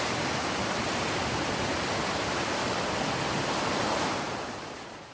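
Steady wash of sea or surf noise that fades out near the end.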